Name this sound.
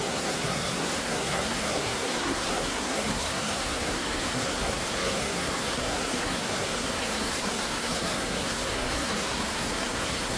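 stream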